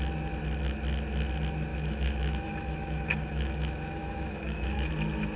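Rotary-engined hillclimb race car's engine idling steadily with the car stopped, a low, even hum, with one small click near the middle.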